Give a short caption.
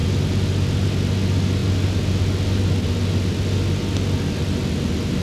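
Steady low hum with an even hiss under it, the background noise of an old video recording, with no other sound.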